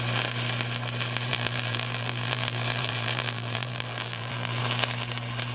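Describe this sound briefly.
Stick (shielded metal arc) welding arc crackling and sizzling steadily while the hot pass is run with a small weave along a bevelled steel test-plate joint, over a steady low hum.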